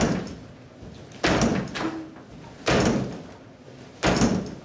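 Shin kicks striking a tall padded kicking post: four heavy thuds about one and a half seconds apart, each dying away over about half a second.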